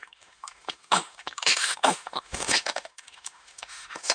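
Close-miked mukbang eating sounds: wet, smacking chewing of fried pork and rice, with irregular squelching clicks and smacks as the hand works the rice and curry on the plate. A dull knock about two and a half seconds in.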